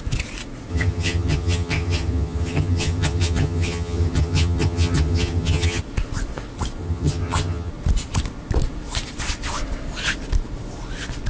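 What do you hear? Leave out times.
Close-miked ASMR hand sounds.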